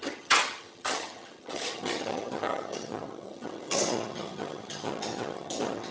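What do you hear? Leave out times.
A series of irregular knocks and clunks, about a dozen.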